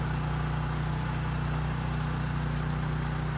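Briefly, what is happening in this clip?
Small gasoline engine of a rear-tine rototiller running steadily while it tills soil.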